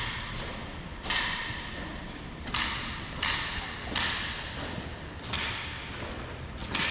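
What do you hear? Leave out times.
Honor guards' boots striking a marble floor in a slow, regular marching cadence.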